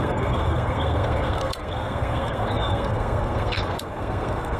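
Sucking on a hard lollipop, with two sharp wet mouth clicks, about two seconds in and about four seconds in. Under them, a steady outdoor rumble and hiss on the microphone, with faint short chirps repeating through the first few seconds.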